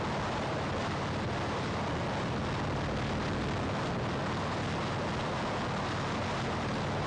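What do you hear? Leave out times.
Loud, steady wind noise buffeting an action camera's microphone while riding a bike at speed, with a faint steady hum underneath.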